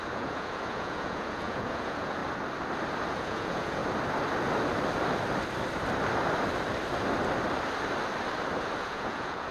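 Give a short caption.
Wind noise on the onboard microphone of a model Seawind seaplane gliding low over a lake.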